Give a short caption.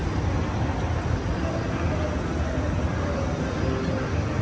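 Mitsubishi escalator running, a steady low mechanical hum from the moving steps, with faint voices in the background.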